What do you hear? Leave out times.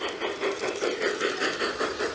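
G-scale model steam train running past close by on garden-railroad track.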